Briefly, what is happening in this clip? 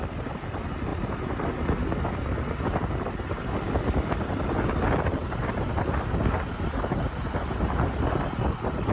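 Engine of a moving motor vehicle, with a steady rush of wind buffeting the microphone.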